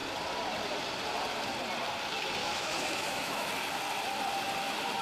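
Hornby Dublo model trains running around a layout: a steady mechanical running noise from the locomotives and wheels on the track.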